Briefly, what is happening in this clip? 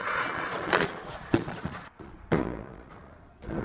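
Skateboard sounds: polyurethane wheels rolling over pavement and concrete with scattered clacks of the board and trucks.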